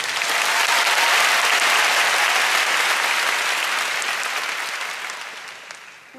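Arena crowd applauding, swelling over the first second and dying away by about six seconds. Near the end a steady held tone starts.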